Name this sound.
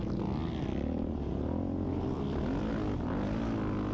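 ATV engine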